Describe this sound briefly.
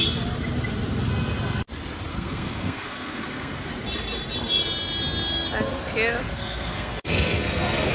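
Small petrol engine running steadily as it belt-drives a roadside juice crusher.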